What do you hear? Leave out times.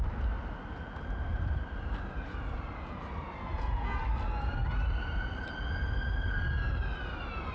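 Emergency vehicle siren on a slow wail.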